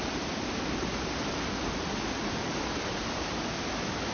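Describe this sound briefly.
Mountain stream cascading over granite in a narrow rock gorge: a steady, unbroken rush of falling water.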